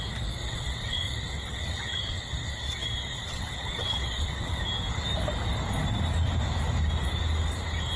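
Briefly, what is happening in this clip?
Night insects chirping steadily in a continuous chorus of high, pulsing trills.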